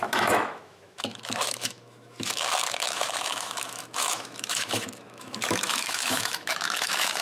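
Baking parchment crinkling and rustling as it is folded and pressed around melted plastic in a metal loaf pan. A few short rustles at first, then dense continuous crackling from about two seconds in.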